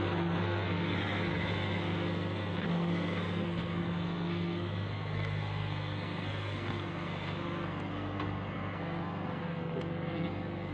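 Diesel engine of a working excavator running steadily, its low hum shifting slightly in pitch now and then as the load changes.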